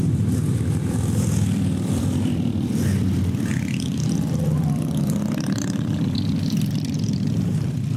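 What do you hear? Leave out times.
Steady, deep rumble of a long column of large touring motorcycles riding in procession, with no single bike standing out.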